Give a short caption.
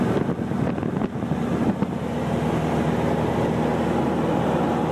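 Cabin noise of a light airplane in cruise: the engine and propeller running steadily and loudly.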